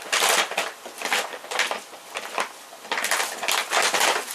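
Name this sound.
plastic bag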